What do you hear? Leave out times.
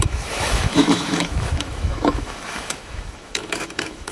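Metal clinks and knocks as the lid comes off an Esbit aluminium cook pot.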